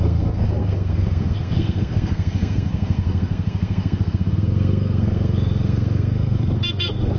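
Motorcycle engine running while riding through city traffic, its exhaust pulsing audibly in the middle. Two quick vehicle horn toots about six and a half seconds in, and a shorter one about one and a half seconds in.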